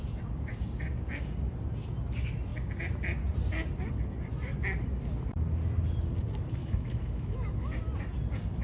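Canada geese giving short, repeated calls in clusters, over a steady low rumble.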